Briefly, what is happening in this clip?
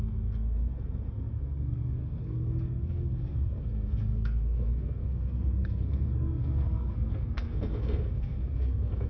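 Dennis Enviro500 MMC double-decker bus running, heard from on board: a steady low engine and road rumble, with the engine note rising and falling.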